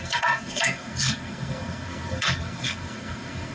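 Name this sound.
hand tool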